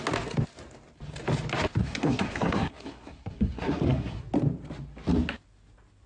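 Corrugated cardboard shipping box being folded and assembled by hand: a quick run of creasing crackles, flap slaps and thumps that stops suddenly about five seconds in.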